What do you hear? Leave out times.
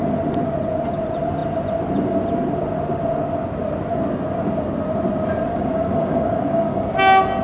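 Alstom X'trapolis electric suburban trains running, a low rumble under a steady high whine.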